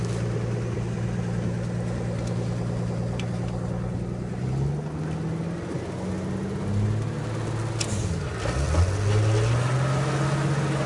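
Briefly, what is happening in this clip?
A 1960 Ford truck gasoline engine, just fired up, running the hydraulic pump of a homemade firewood processor.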